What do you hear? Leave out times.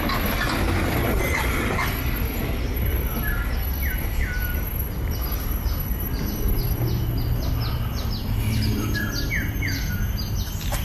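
Birds calling in tropical park greenery.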